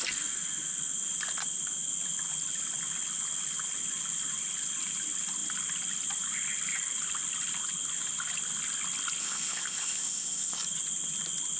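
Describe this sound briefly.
Flood water trickling and pouring steadily through brush and debris at a river's edge, under a constant high-pitched hiss.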